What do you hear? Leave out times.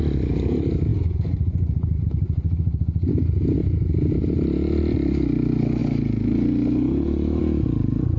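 Off-road dirt bike engines revving up and down again and again as the bikes climb steep rock.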